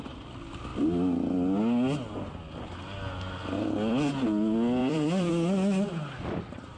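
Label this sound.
dirt bike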